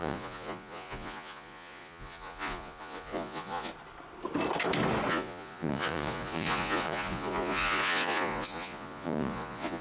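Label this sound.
metal clatter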